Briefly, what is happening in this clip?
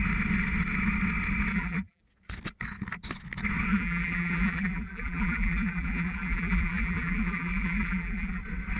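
Traxxas Slash 2WD RC truck heard from a camera mounted on its body, its electric motor and drivetrain running steadily as it drives over gravel and dirt.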